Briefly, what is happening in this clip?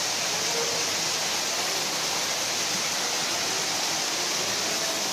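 Water pouring down a decorative artificial rock waterfall into a pool: a steady hiss of falling, splashing water.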